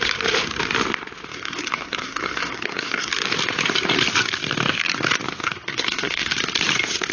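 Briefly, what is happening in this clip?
Ice skate blades scraping over natural ice, with a dense crackle of fine clicks from the ice.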